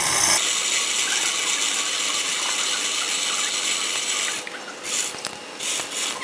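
Hand chain hoist ratcheting, its chain rattling through as it is pulled hand over hand to lift a hanging spot welding gun. The rattle is steady for about four seconds, then breaks into scattered clinks near the end.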